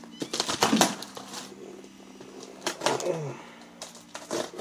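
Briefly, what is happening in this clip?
Cardboard Priority Mail shipping box being handled and torn open: rustling and knocking.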